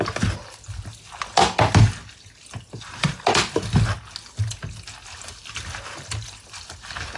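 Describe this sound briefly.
Two plastic spoons tossing a dressed seafood and glass-noodle salad in a plastic bowl: irregular clacks of the spoons against the bowl, some in quick clusters, with quieter wet stirring between.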